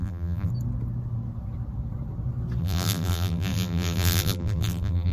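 Steady low hum of a car idling, heard from inside the cabin. Close crinkling and rustling come in about two and a half seconds in and stop shortly before the end.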